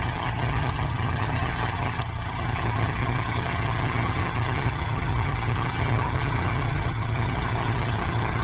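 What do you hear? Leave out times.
2018 Peterbilt septic truck running while standing, a steady low engine drone.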